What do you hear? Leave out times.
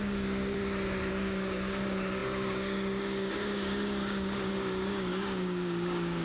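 Diesel pickup truck engine held at high, steady revs under heavy load while dragging a pulling sled.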